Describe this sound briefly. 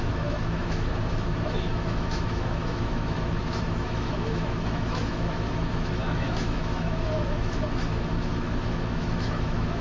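Steady hum and running noise of an electric railcar standing at a station, with faint scattered clicks.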